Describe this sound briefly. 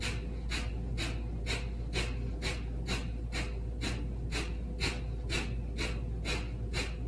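Kapalabhati (fire breath).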